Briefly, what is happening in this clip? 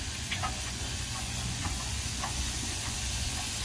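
Taff Vale Railway Class O2 0-6-2 tank engine No. 85 moving slowly.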